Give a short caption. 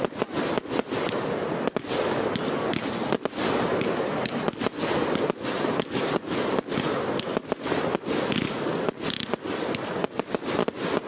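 Fireworks display.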